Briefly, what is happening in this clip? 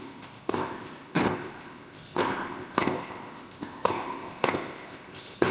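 Tennis rally.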